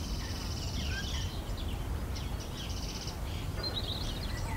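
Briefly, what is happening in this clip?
Distant wild birds calling and singing, with many short chirps scattered throughout, over a low steady rumble of wind or outdoor background noise.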